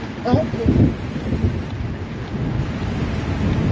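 Windy rainstorm: steady rain with gusts rumbling on the microphone, swelling about half a second and again about a second in.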